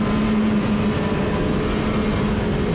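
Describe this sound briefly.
Snowmobile engine running steadily under way.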